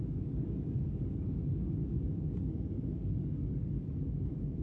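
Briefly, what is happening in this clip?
Steady low rumble of an airliner's cabin in flight: jet engines and rushing air heard from a window seat over the wing during the descent.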